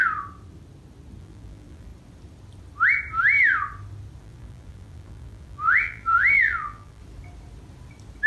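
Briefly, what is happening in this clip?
Male cockatiel whistling a tune in five separate phrases, each made of quick rising-and-falling whistled notes.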